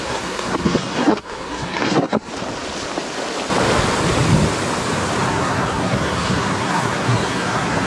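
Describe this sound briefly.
Water rushing and splashing along the hull of a sailing yacht under sail, with wind noise on the microphone.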